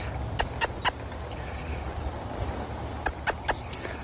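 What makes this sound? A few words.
tongue click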